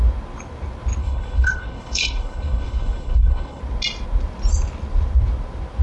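A person chewing a mouthful of chicken sandwich: soft low bumps from the chewing, with a few wet mouth clicks and smacks, the clearest about two and four seconds in.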